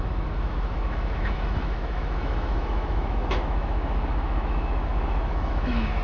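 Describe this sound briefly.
Semi truck's diesel engine running steadily at idle, with a few sharp clicks and short metallic squeaks over it.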